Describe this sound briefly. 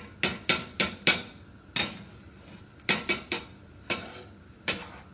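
Metal utensils and cookware clanking and clinking on the stovetop.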